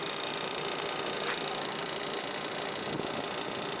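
Steady running noise of a Venetian vaporetto (water bus) under way: its engine and the rush of water and air past the boat, even throughout.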